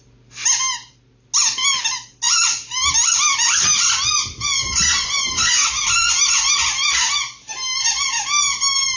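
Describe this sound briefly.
A squeaky dog toy inside a sock being chewed by a West Highland white terrier: long runs of quick squeaks, each bending in pitch.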